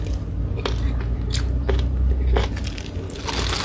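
A few faint scattered clicks, then near the end a crinkling rustle as a hand in a disposable plastic glove starts handling the wet pickled perilla leaves.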